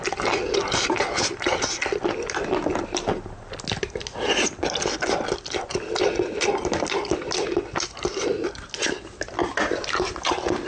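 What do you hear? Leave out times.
Close-up eating sounds: chewing and crunching of food, with sharp clicks now and then of a spoon and chopsticks against ceramic bowls.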